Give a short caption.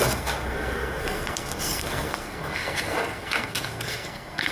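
Paper veneer tape and a thin sheet of wood veneer being handled and pressed down by hand: light, irregular rustling and small taps.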